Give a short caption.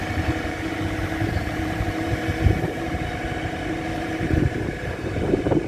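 Posch Spaltfix K-650 firewood processor running with a steady mechanical drone while its discharge conveyor is raised hydraulically; held tones in the drone switch on and off as the hydraulics work.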